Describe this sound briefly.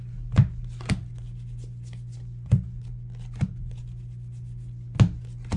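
A stack of trading cards being leafed through by hand, each card moved to the back of the stack with a sharp snap.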